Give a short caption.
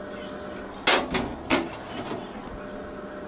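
A few sharp clinks of brass saw screws against a glass dish.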